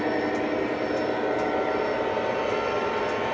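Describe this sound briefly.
O gauge model train running on the layout: a steady mechanical hum from the locomotive, with light, irregular clicks of the wheels over the track.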